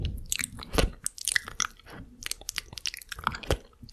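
Close-miked wet mouth sounds: licking, tongue clicks and lip smacks right against the grille of a Blue Yeti microphone, an uneven stream of quick wet clicks. Low thumps mark the start and about a second in.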